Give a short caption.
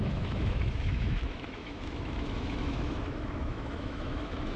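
Wind buffeting the microphone and gravel bike tyres rolling over a bumpy dirt road while riding at speed: a loud, steady rush with a heavy low rumble.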